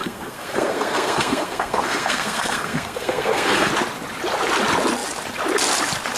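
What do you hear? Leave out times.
Footsteps and rustling as someone moves along the edge of a small stream through brush and leaf litter, in uneven swells of noise with a few sharp snaps.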